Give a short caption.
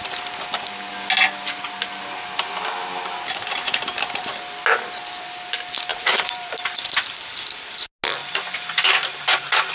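Metal tools and edger parts being handled on a wooden workbench: irregular clicks, taps and light knocks.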